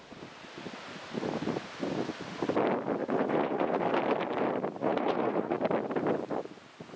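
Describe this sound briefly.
Strong, gusty wind buffeting the microphone and rustling through the trees' fresh spring leaves. The gusts swell and fade.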